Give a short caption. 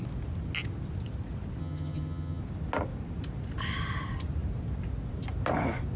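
Tableware knocking on a wooden camp table.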